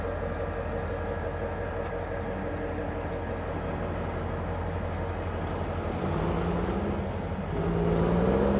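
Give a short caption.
CSX GP40-2 diesel locomotive and its road slug moving slowly along the spur.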